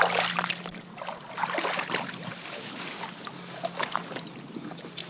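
Shallow water splashing in a few short bursts as a hand works in it, with a low steady hum underneath.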